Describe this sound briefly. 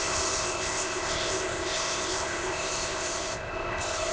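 Sandpaper held by hand rubbing against a wooden mortar spinning on a wood lathe: a steady hiss over the lathe's steady motor hum.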